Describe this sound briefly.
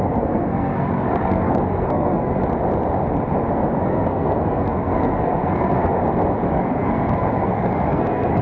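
United US 125 motorcycle's single-cylinder four-stroke engine running steadily at road speed under a loud, even rush of riding noise.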